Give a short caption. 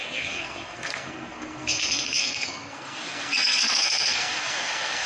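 Caged budgerigars chirping and chattering.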